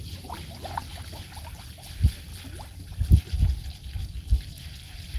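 Shallow floodwater sloshing and trickling as a cast net is hauled in by hand through it, with a few low thumps.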